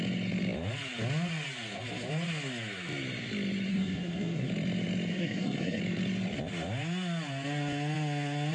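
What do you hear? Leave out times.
Two-stroke chainsaw running hard as it cuts into coconut palm trunks, its engine note steady for long stretches.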